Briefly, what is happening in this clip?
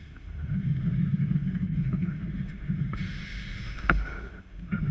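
Scuba diver breathing through a regulator underwater.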